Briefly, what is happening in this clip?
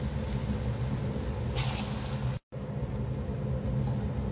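Bottle gourd kofta balls deep-frying in hot oil in a steel kadai, with a steady sizzle throughout. The sizzle flares up briefly each time a fresh raw ball is dropped into the oil.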